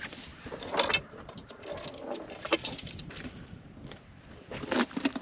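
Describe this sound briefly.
Boots stepping and scuffing on a plywood platform laid on the ice, with irregular knocks and clatter of handled gear.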